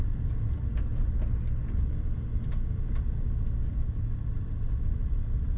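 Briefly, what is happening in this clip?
Motorhome driving on a rípio gravel road: a steady, loud low rumble of tyres and engine, with scattered short rattles and knocks as the body shakes.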